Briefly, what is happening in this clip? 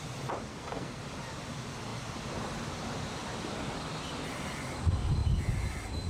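Electric train running into a station and slowing to a stop alongside the platform, a steady hiss of wheels and motors. A thin high squeal comes in as it slows.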